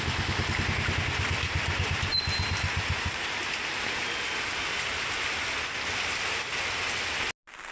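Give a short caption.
Heavy rain falling steadily on a wet concrete street.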